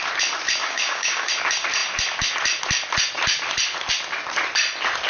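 A small audience applauding: separate sharp hand claps, several a second, unevenly spaced.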